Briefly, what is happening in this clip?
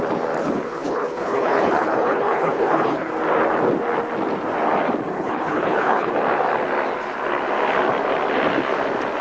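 Steady drone of a harbour ferry's engine, with wind buffeting the camcorder microphone.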